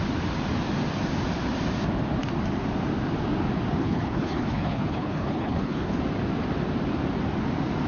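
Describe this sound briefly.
Steady rushing of a swollen river pouring over rocks, its water high after heavy rain.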